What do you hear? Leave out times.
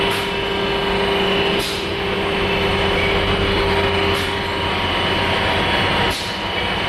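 Twin-spindle CNC vertical turning lathe running.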